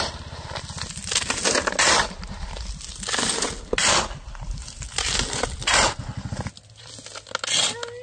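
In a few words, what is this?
shovel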